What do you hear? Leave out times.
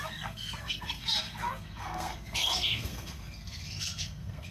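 Pomeranian puppies squeaking and yipping as they play, in short high-pitched calls scattered throughout.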